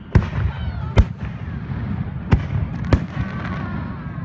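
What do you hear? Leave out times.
Aerial fireworks shells bursting overhead.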